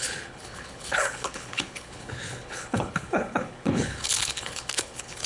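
Pokémon trading cards being handled and set down on the table, with a few sharp taps about three to four seconds in, then crinkling of a foil booster pack being picked up near the end.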